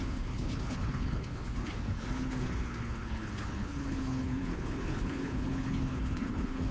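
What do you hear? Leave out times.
KTM RC 390's single-cylinder engine under way.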